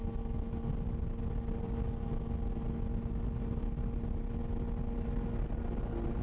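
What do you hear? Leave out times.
Sport motorcycle engine running at a steady highway cruising speed.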